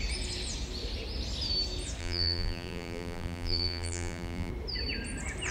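Field recording of birds: a string of short, high chirps sliding downward in pitch, then near the end a louder, steady, rasping call from a Clark's nutcracker begins.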